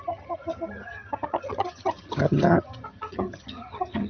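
Chickens clucking: many short, quick clucks from a flock, with one louder, longer call about two and a half seconds in.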